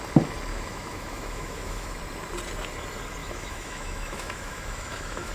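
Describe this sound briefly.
Tomato sauce sizzling and bubbling in a wide steel pan over a gas burner, stirred with a wooden spatula.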